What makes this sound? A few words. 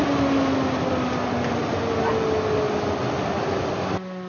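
siren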